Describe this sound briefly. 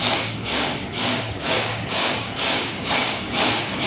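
Bobst SP 106 E automatic flatbed die-cutter running, cutting and creasing with stripping.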